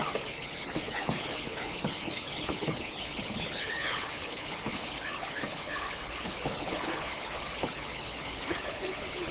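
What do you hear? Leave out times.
Steady, dense high-pitched shrilling of cicadas in riverside trees, with faint scattered bird chirps.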